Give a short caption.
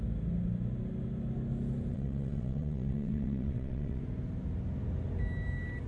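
Scion FR-S's flat-four engine and road noise heard from inside the cabin while the car is driven. There is a steady low engine hum whose pitch shifts now and then as the revs change.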